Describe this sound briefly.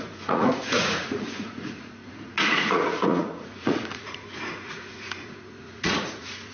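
Wooden parts of a pine table frame being handled and fitted together: several sharp knocks and clatters, spread unevenly, with quieter handling between them.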